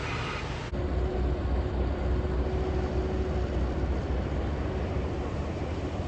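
Repeated beeping at the very start, then, after a sudden change about a second in, the deep steady rumble of a heavy diesel engine idling, with a faint steady tone over it for a few seconds.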